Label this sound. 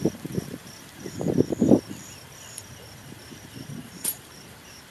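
insect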